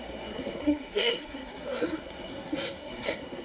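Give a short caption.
A woman crying without words.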